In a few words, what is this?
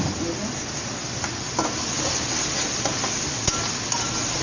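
frying food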